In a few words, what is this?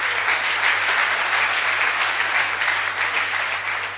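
applause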